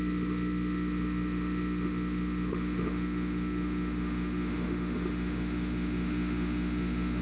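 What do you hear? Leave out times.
Steady low electrical hum of mains-powered equipment.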